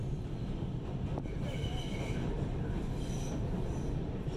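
New York City subway train running on the rails, heard from inside the car: a steady low rumble of wheels on track. High-pitched wheel squeals come in about a second in and again about three seconds in.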